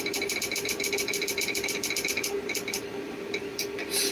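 A fast run of short, sharp clicks, about seven a second, for the first two and a half seconds, then a few scattered clicks, as the projector's file list is scrolled. A steady low hum from the running projector continues underneath.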